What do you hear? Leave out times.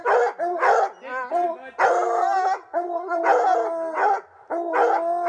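Hunting hounds baying at a cougar treed above them: loud, repeated drawn-out bays and howls from more than one dog, overlapping. This is the steady baying that tells the hunters the dogs have the cat up a tree.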